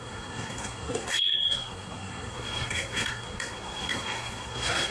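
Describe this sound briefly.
Eggs being cracked against a bowl into raw ground beef: scattered sharp taps and shell clicks.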